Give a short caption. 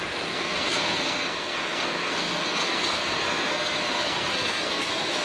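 A train running on the rails: steady running noise with occasional sharp clicks from the wheels.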